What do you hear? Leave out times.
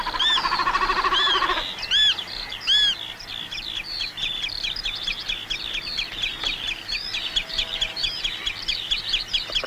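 Wild birds calling.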